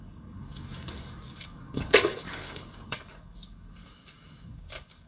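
Metal costume jewelry chains and beads jingling and clicking against one another as pieces are lifted and sorted by hand, with a sharper clack about two seconds in.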